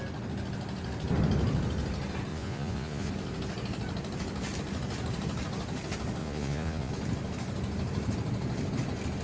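Ferry engines running with a steady low drone, swelling briefly louder about a second in.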